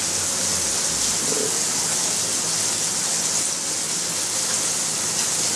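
Electric fan running, a steady hiss of blowing air.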